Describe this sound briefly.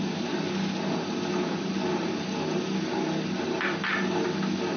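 Steady low mechanical hum of a running machine.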